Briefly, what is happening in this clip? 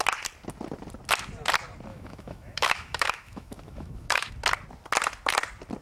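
Children clapping their hands: a run of sharp, separate claps, often in pairs, over faint background chatter.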